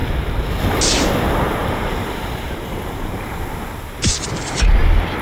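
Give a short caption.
Sea surf washing onto a beach, a steady rushing noise that slowly fades.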